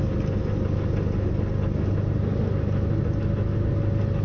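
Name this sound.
vehicle engine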